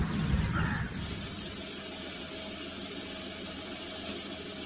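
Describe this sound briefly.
Outdoor natural ambience of small birds chirping repeatedly over a steady high insect drone.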